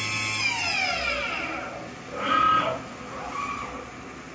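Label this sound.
CNC grinder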